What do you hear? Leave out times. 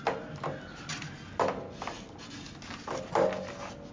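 Eggs being set one at a time into a clear plastic egg tray on a glass table.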